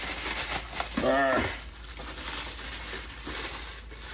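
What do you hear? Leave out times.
Plastic bag crinkling and rustling as a wire steam rack is pulled out and unwrapped.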